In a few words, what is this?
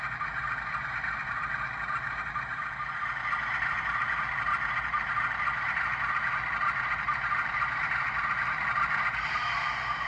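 model locomotive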